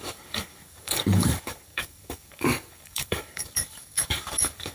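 Someone chewing a mouthful of dry biscuit: faint, irregular crunches and mouth sounds, with one louder, deeper mouth noise about one and a half seconds in.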